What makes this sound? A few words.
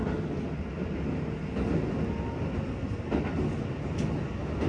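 train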